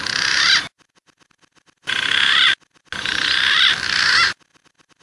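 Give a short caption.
Green pigeon (punai) calling.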